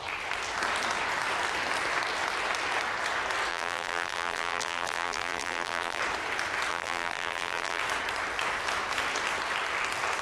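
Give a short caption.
Audience applauding.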